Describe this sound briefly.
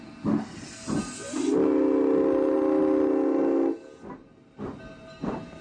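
Granite Rock Co. 10's steam whistle blowing a long blast, a short one and another long one, the tail of the long-long-short-long grade-crossing signal, as the excursion train rolls past.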